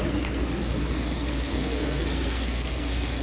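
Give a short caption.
Steady outdoor background noise.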